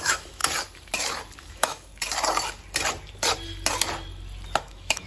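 Flat metal spatula scraping and knocking against a metal kadai while stirring thick frying masala paste with potato pieces, in irregular clinks and scrapes.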